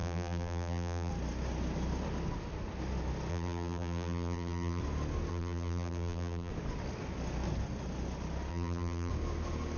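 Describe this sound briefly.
Go-kart's small engine running hard on a lap.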